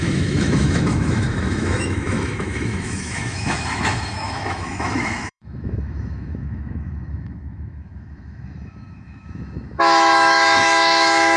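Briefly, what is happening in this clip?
Hopper cars of an ore train rolling past with wheel clatter. After a cut, an ex-Santa Fe GE C44-9W locomotive's air horn sounds the grade-crossing signal as it approaches: long, long, short, long, a chord of several tones in each blast.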